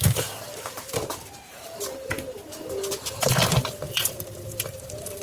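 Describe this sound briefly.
Washing machine churning an overloaded, foamy load of dog bedding and blankets: uneven wet sloshing and squelching through the suds.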